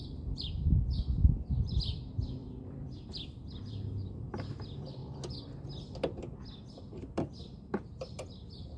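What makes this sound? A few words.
bird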